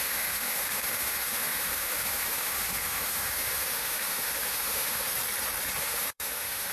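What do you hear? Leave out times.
An artificial rock waterfall and fountain jets splash into a garden pond: a steady rush of falling water.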